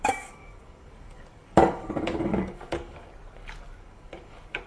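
Stainless steel bowl clinking against a metal soup pot as mushrooms are tipped in, then a metal ladle stirring in the pot, with a louder knock and scrape about two seconds in and a few light clinks after.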